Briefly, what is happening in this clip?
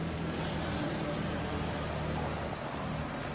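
A vehicle engine idling with a steady low hum.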